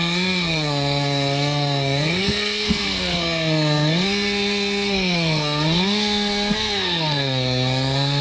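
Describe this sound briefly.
Two-stroke chainsaw cutting oak.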